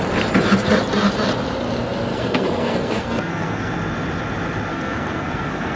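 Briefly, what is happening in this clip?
Steady outdoor vehicle and traffic noise.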